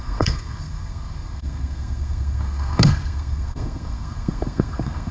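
Two sharp impacts about two and a half seconds apart: atlatl darts striking. A few faint crunches of footsteps in snow follow near the end.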